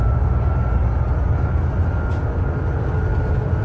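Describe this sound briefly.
Interior sound of a Scania Citywide CN280UB city bus under way: its 280 hp compressed-natural-gas engine running with a steady low drone and a faint slowly rising whine.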